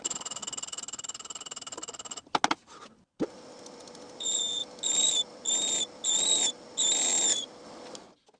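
Boley lathe running with a steady high-pitched whine, then a boring bar cutting inside a steel collet, with five short high-pitched squeals as the cuts go in. The footage is fast-forwarded.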